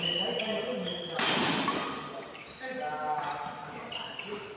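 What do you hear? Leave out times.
A badminton doubles rally in a large echoing hall: sharp cracks of rackets striking the shuttlecock, a few louder smashes, with players' voices and shouts throughout.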